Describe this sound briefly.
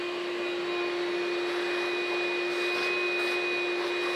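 Shop vacuum switched on.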